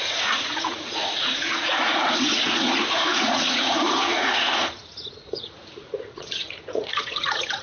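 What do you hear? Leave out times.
Tap water pouring into a bowl in a kitchen sink while fresh herbs are washed by hand, splashing steadily.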